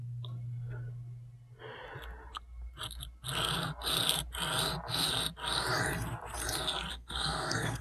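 Cruwear steel blade of a Spyderco Shaman being drawn across a wet low-grit sharpening stone in freehand strokes: a rhythmic scraping of about two strokes a second that builds up about two and a half seconds in.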